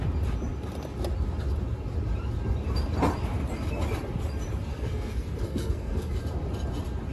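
Freight cars (gondolas and covered hoppers) rolling past at a level crossing: a steady low rumble of steel wheels on rail, with a few sharp clacks over the rail joints, the loudest about three and a half seconds in. The rumble eases off near the end.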